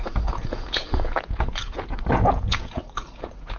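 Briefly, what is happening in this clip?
Close-miked chewing and eating sounds: a person biting and chewing soft, fatty braised pork humba with rice, with irregular wet smacks and mouth clicks.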